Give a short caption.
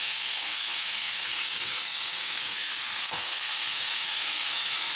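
Two thick coxão duro beef steaks searing in a hot ridged grill pan, giving a steady, high-pitched sizzle.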